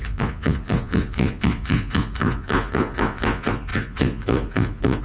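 A dish brush jabbed repeatedly into soft modelling clay to stipple a texture into it: a steady run of dull taps, about five a second.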